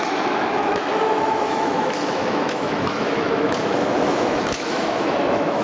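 Youth ice hockey game sound in a rink: a steady scrape of skates on the ice with distant voices, broken by sharp stick-and-puck clacks about half a dozen times.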